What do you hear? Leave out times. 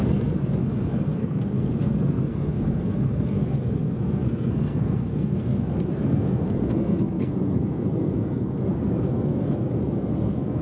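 Steady low rumble of turbofan engine and airflow noise inside the cabin of an Embraer 175 regional jet climbing out after takeoff, heard from a rear seat.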